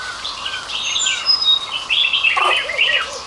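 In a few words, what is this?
birds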